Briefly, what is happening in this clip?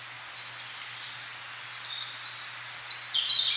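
Small birds chirping: short, high notes in quick runs.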